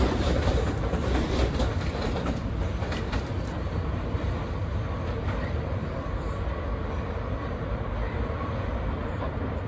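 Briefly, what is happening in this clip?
New York City subway train of R62A cars running on an elevated steel line.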